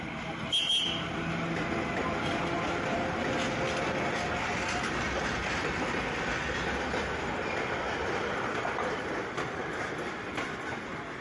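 Old electric suburban-railway locomotive hauling freight wagons slowly past: a steady rolling rumble with many sharp clicks of wheels over rail joints. A brief, loud high-pitched tone sounds about half a second in.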